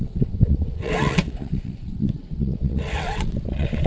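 Round file rasping across the cutters of a Stihl MS261 C-M chainsaw's chain during hand sharpening: three short strokes, the last two close together.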